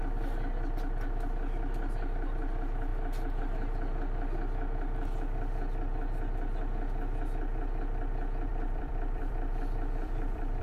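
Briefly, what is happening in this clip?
Mercedes-Benz Citaro city bus's diesel engine heard from on board.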